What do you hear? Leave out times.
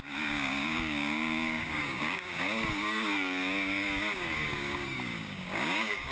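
Dirt bike engine revving up and falling back again and again as the rider opens and closes the throttle and shifts through the gears on a motocross track. A few sharp knocks cut in along the way.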